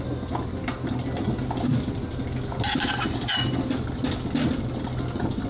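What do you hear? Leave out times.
Metal teaspoon clinking and scraping against the inside of a small aluminium saucepan of liquid glaze while spooning out orange segments.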